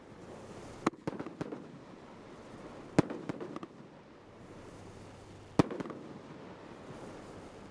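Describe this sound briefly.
A 200-shot barrage firework cake (Satanic Desecration) firing.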